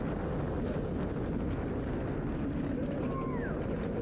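Rush of wind over the microphone and the rumble of a B&M floorless coaster train running fast along its steel track, steady and loud, with a brief rider's voice near the end.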